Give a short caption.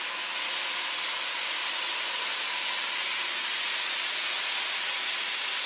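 Diced carrot, celery and onion sizzling as they sauté in a pot: a steady, even frying hiss.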